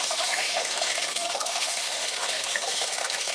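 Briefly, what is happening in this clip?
Vinegar pouring in a steady stream from an upturned glass bottle into a stainless steel saucepan, splashing into the liquid already in the pan.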